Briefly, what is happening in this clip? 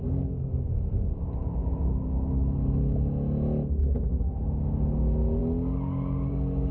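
Mercedes-AMG GT R's twin-turbo 4.0-litre V8 heard from inside the cabin, driven hard: the engine note climbs as it accelerates, drops sharply at each gear change, and sags and rises again several times as it slows for corners and pulls away.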